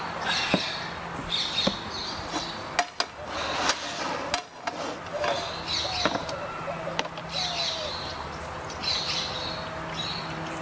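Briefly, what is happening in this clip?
Small birds chirping in the background, with a few sharp clicks and knocks from a glass jar and its lid being handled.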